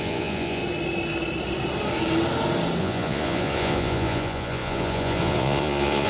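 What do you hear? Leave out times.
Mahindra Bolero pickup's diesel engine revving up and down as the truck churns through deep mud, its tyres slopping in the ruts.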